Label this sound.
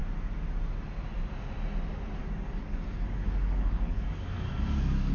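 background rumble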